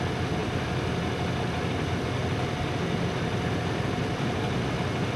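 Fire engine idling: a steady, even low engine rumble.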